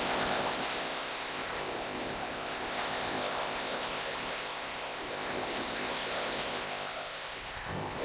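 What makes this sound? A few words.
surf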